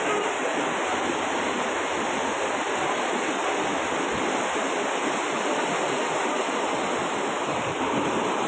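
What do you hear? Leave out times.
Muddy floodwater rushing in a torrent down a street, a steady, unbroken rush of fast-moving water.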